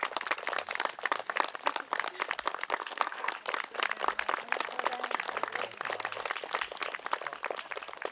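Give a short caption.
Audience applauding.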